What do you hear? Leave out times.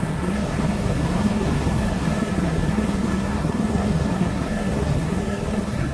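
Helicopter in steady flight heard from inside the cabin: a constant low drone of engine and rotors, with thin steady whines above it.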